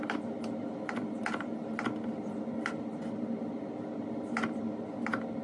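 Kitchen knife slicing a tomato and tapping down onto a plastic cutting board in irregular sharp clicks, over the steady hum of a running air fryer.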